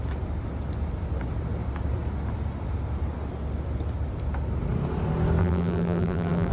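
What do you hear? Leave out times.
City road traffic.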